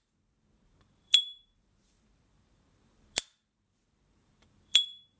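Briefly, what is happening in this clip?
S.T. Dupont Ligne Gatsby gas lighter's hinged metal lid snapped open and shut repeatedly.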